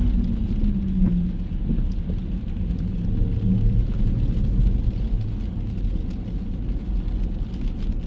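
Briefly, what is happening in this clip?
Road traffic on wet streets: car engines running and passing over a heavy low rumble, with a faint hiss of rain.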